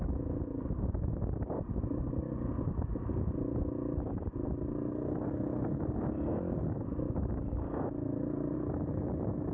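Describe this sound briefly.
SWM RS500R's single-cylinder four-stroke engine running under way off-road, its pitch rising and falling several times with throttle and gear changes.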